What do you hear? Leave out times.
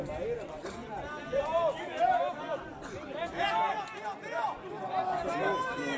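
Several men's voices talking and shouting over one another: players on the pitch and spectators on the sideline of a football match.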